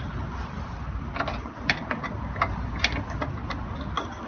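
Scattered sharp plastic clicks and ticks as the oil dipstick cap on a Briggs & Stratton push-mower engine is twisted loose and pulled from its fill tube, over a steady low rumble.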